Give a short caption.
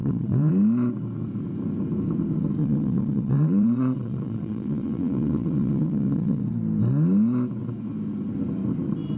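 BMW M4's S58 twin-turbo straight-six being free-revved while parked, with the exhaust valves held open in Sport Plus.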